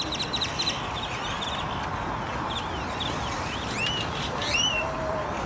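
A large flock of birds calling as it flies: a din of chirps, rapid clicking ticks and several rising whistles, over a steady low background rumble.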